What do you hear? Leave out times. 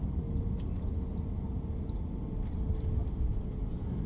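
Cabin noise of an Airbus A320-family airliner on its landing roll: a steady low rumble of wheels, airflow and engines, with a faint engine tone drifting slowly down.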